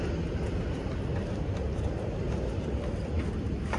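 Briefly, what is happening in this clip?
Steady low rumble of outdoor road traffic, with a few short clicks and rustles as cord is pulled tight around a cardboard box on a bicycle's rear rack.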